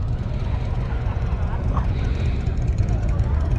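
Steady low rumble and rushing wind noise on a motorcycle rider's microphone while riding.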